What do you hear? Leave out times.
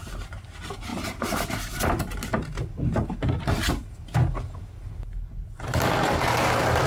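Hands handling a cardboard toy box and its clear plastic tray: paper sliding and rustling.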